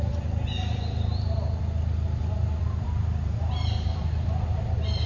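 Short, high bird chirps, each stepping up in pitch, come a few times over a steady low hum.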